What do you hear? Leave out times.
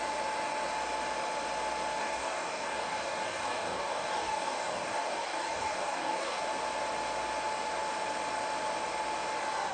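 Heat gun blowing steadily, a rushing airflow with a steady fan whine, as it shrinks heat-shrink tubing over the soldered joints of an XT60 battery connector.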